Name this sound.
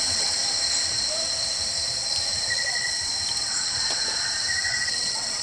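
rooster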